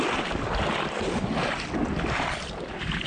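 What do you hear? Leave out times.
Wind buffeting the microphone in a low, uneven rumble, with irregular scuffs and rustles of handling and movement over it.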